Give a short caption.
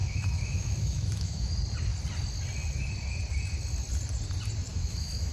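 Insects trilling steadily in the woods, high and thin, with a few shorter trills in a lower pitch coming and going, over a steady low rumble.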